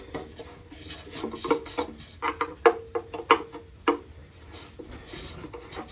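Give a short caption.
Hand screwdriver turning a stiff wood screw into the desk's wooden side: irregular creaking and scraping of the screw biting into the wood.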